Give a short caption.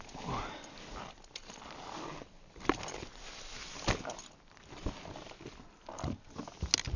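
A just-landed pike thrashing and being handled in a kayak: sharp, irregular knocks and slaps against the boat, with some rattling.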